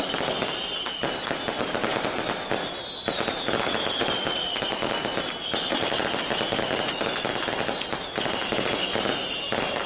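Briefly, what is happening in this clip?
Fireworks crackling.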